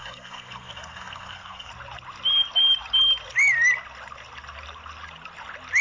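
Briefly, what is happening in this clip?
Orange-headed thrush calling over a steady rush of running water.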